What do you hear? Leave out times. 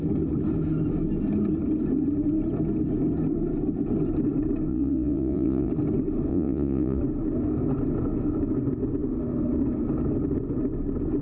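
Ultra4 off-road race car's engine running loud and steady under way, heard from on board, the note dipping and picking up slightly with the throttle a few times.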